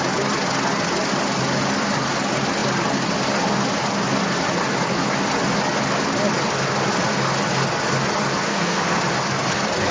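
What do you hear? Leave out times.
Steady helicopter engine and rotor noise on an aerial camera's live feed: an even rushing with a constant low hum and no breaks.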